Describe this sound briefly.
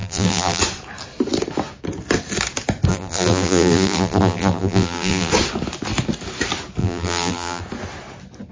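Plastic packing tape being picked at and peeled off a cardboard shipping box in short rips, with fingernails scratching on the cardboard.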